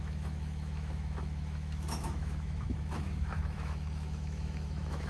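A Sprinter van's engine idling steadily, a low even hum with a regular pulse. A few faint knocks and rattles from the crates and doors at the back of the van sound over it, around one and a half and two and a half seconds in.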